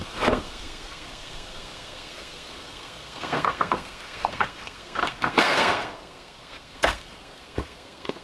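Dry weathered wooden boards knocking and clattering against each other as they are pulled off a pile and stood up in a stack. A longer rasp of wood sliding over the pile comes a little past halfway, followed by a sharp knock of board on board.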